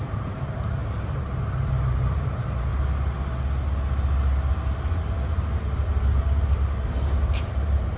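Mini excavator's engine idling with a steady low rumble, with a couple of faint clicks near the end.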